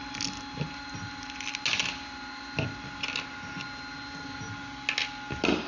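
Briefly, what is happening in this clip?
Scattered small clicks and knocks of a plastic pen casing and its parts being handled on a tabletop, a few of them sharper taps, over a steady faint hum.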